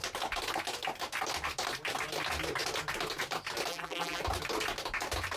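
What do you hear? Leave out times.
Small audience applauding: a dense, irregular patter of hand claps in a small room.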